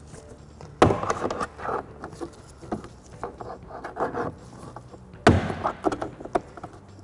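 Plastic door trim being pried loose with a plastic trim tool: two sharp snaps, about a second in and again about five and a half seconds in, as the retaining clips let go, with smaller clicks and plastic rustling between.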